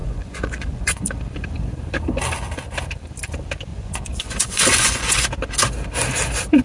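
Close-up eating sounds from chewing a sticky-sauced chicken wing: wet smacking and small sticky clicks, with a brief rustle about four and a half seconds in.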